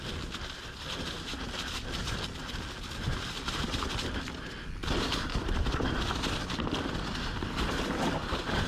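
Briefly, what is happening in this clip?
Mountain bike ridden down a rough trail, heard from a bike-mounted camera: steady tyre and trail noise full of rattling clicks and knocks, with wind buffeting the microphone.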